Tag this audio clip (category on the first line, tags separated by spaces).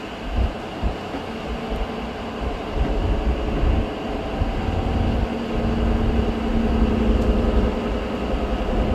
Soundscapes > Indoors
AMBIANCE NOISY RAILWAY SOUNDSCAPE TRAIN